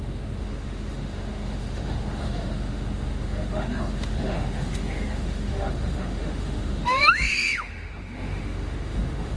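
Steady low rumble of airport traffic and background with faint, scattered voices. About six and a half seconds in, a young child gives one short, high-pitched squeal that rises and falls.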